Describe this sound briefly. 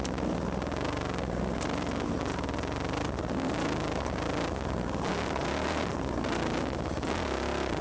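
The four-stroke single-cylinder engine of a 2007 Yamaha YZ450F dirt bike, running loud and close, its pitch rising and falling as the throttle opens and closes.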